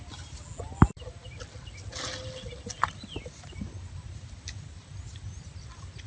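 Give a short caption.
Outdoor field ambience: a steady low wind rumble on the microphone and a steady high hiss, with faint scattered animal calls.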